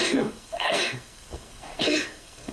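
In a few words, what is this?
sneeze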